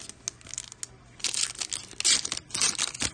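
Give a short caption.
Foil wrappers of Panini Prizm basketball card packs crinkling and tearing as the packs are ripped open and the cards handled, in irregular bursts with a couple of short quiet gaps.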